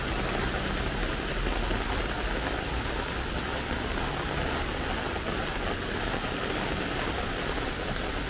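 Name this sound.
rain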